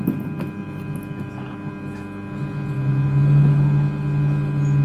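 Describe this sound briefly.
Steady electrical mains hum, with a few light clicks and taps from the phone circuit board and soldering iron being handled.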